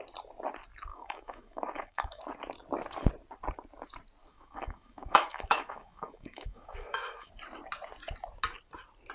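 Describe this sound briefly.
A man chewing a mouthful of chicken curry close to the microphone, with a metal fork clinking and scraping in a metal serving dish.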